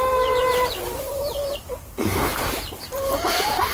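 Chickens clucking and calling, with one long, even call in the first second followed by shorter calls.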